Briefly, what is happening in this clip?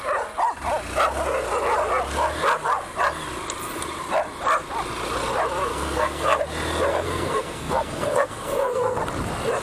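Two agitated dogs barking and yipping rapidly, over and over.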